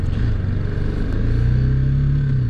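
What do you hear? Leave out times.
Motorcycle engine pulling through the gears while riding. Its pitch climbs and drops back several times at the shifts, over steady wind and road noise.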